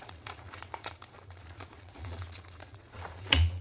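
Crinkling and rustling of plastic packaging and paper as kit pieces and an instruction booklet are handled, with scattered light clicks and a sharper knock about three seconds in.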